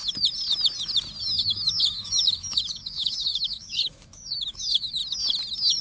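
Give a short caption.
A group of domestic chicks peeping constantly in a dense chorus of short, high, falling chirps.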